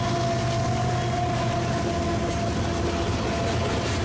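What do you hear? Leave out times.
BNSF diesel freight locomotive passing close by: a loud low engine drone with a steady whine.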